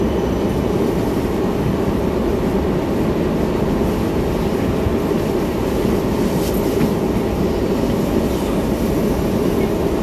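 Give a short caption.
Helsinki tram rolling slowly along street track, heard from inside the car: a steady low rumble of wheels on rails and running gear.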